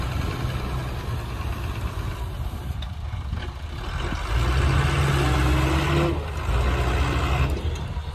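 Heavy diesel engine of earthmoving machinery running steadily, growing louder for a couple of seconds about halfway through and again near the end.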